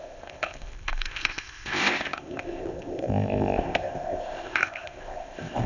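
Underwater sound in a swimming pool: a muffled rushing and bubbling of water dotted with sharp clicks, with a louder rush of bubbles about two seconds in, as a diver swims underwater after entering from the diving tower.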